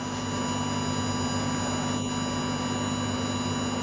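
Steady electrical hum from an Ahuja 250-watt PA amplifier on a load-test bench, driven at its full rated 250 W output. A low steady tone sits over a fainter buzz and gets slightly louder about half a second in, with a faint tap about two seconds in.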